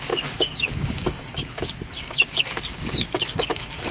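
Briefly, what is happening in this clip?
Broiler chicks peeping: many short, high cheeps, each falling in pitch, scattered throughout.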